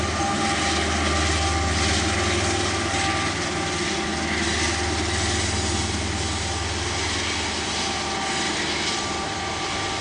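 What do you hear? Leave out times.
Two KiwiRail DL class diesel-electric locomotives passing while hauling a train of loaded milk tanker wagons and container wagons.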